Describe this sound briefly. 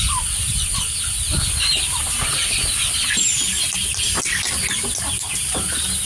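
Chickens calling.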